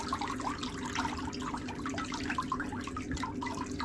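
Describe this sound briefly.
Steel pedicure tools, a nail pick and nail nippers, scraping and clicking at the edge of a big toenail as a steady crackle of small irregular clicks, over a constant low hum.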